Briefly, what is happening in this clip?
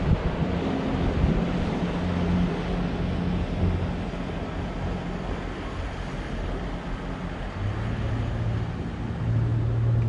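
A motorboat's engine running as the boat passes along the river.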